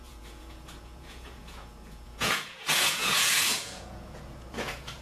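Cordless Makita impact driver driving a screw through the sheet-metal filter rack into the furnace cabinet: a short burst about two seconds in, then about a second of running. Two light clicks follow near the end.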